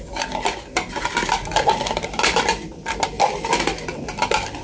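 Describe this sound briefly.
Folded paper slips shaken in a clear bowl capped with a pierced metal dish, to mix the lots for a prize draw. Irregular rattling and scraping, with sharp clinks of the bowl against the dish.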